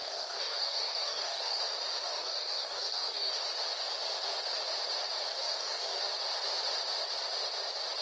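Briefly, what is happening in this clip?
P-SB11 spirit box putting out a loud, steady hiss of white noise, the static that investigators listen through for voices.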